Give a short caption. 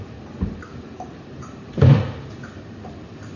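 Scattered knocks and bumps from a child climbing about on a kitchen counter and at an upper cabinet, with small ticks between.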